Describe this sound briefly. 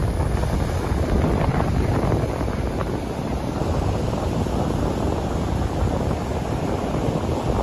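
Ocean surf breaking and washing up a sandy beach, with wind blowing across the microphone.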